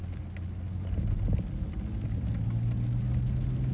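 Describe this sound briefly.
Car driving on a wet road, heard from inside the cabin: a steady low rumble of road and tyre noise.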